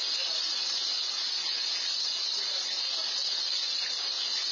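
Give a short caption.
Steady high-pitched hiss of outdoor background noise, even throughout, with no distinct sounds standing out.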